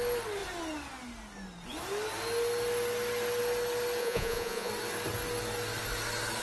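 Vacuum cleaner running loudly. Its motor whine slides down in pitch over about two seconds, then swings back up and holds steady, with a couple of light knocks later on.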